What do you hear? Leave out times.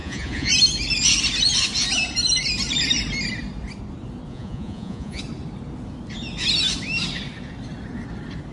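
Wild birds calling.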